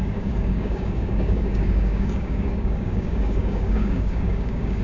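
Steady low rumble of a moving passenger train, heard from inside the coach.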